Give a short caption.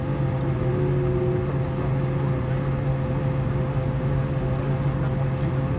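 Cabin noise of an Airbus A220-300 taxiing, heard from a window seat behind the wing.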